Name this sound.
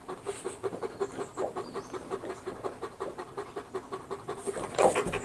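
dog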